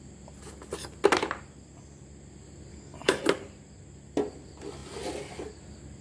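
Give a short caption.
A stainless steel saucepan being lifted off an induction cooktop and set back down, making a few sharp metallic knocks.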